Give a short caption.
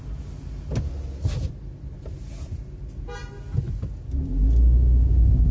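Car engine idling quietly with a few light clicks, heard from inside the car.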